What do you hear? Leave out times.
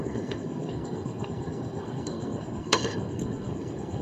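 Metal spoon and fork clinking against a plate while eating.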